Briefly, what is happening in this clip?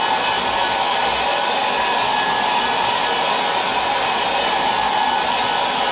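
Electric hot-air dryer blowing steadily, drying freshly stencilled paint so the next stencil layer can go on top.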